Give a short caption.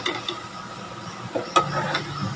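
Metal ladle clinking against the sides of a stainless steel pot while stirring chicken and leaves in broth: about a dozen sharp, irregular clinks.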